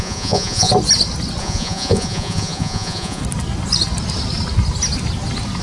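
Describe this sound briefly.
Birds chirping over steady outdoor background noise, with scattered sharp knocks and taps from wooden planter boards being handled.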